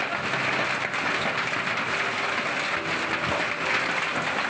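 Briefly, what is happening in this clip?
Hail and rain pelting a paved street: a dense, steady clatter of countless small impacts.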